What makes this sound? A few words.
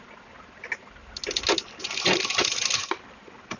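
sewing machine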